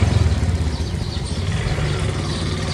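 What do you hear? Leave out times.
An engine running steadily with a low, even hum.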